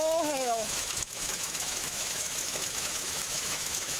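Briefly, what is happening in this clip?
Small hail and rain falling steadily on pavement, grass and a parked car: a dense, even hiss of pellets.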